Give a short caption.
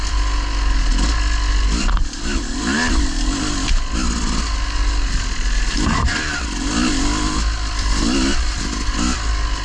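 Dirt bike engine revving up and down over and over as it is ridden.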